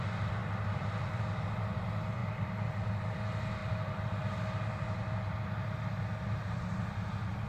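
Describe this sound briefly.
John Deere X9 1100 combine harvesting with its HD40X draper header: the steady low drone of its diesel engine and threshing machinery.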